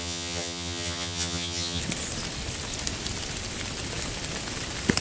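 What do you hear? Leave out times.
Steady rain falling on foliage, with scattered drops ticking.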